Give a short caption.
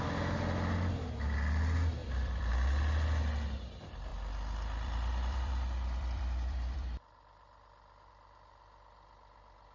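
Scania SBA111 (TGB 30) military off-road truck's six-cylinder turbodiesel working through snow.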